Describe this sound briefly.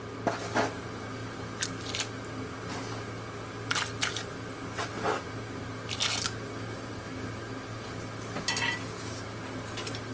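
Fresh ramen noodles dropped by hand into a stainless steel pot of hot water, with a dozen or so scattered light splashes and clinks over a steady low hum.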